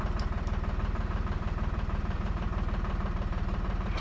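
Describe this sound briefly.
Deutz-Fahr 55 F tractor's diesel engine running steadily at an even, unchanging speed, with a few faint clicks over it.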